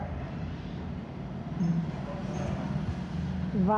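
Steady low rumble of a motor vehicle or road traffic, with faint voices over it. Near the end a voice starts a drawn-out, wavering 'vaa'.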